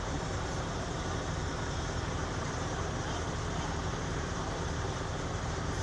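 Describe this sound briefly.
Steady low rumble and hiss of fire trucks' diesel engines and pumps running.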